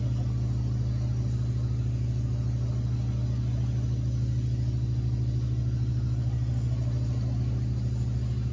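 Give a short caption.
Carpet-cleaning machine running with a steady low hum while it supplies the pre-spray hose.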